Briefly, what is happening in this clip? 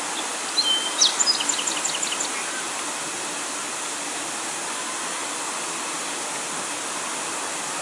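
Steady outdoor hiss with birds chirping.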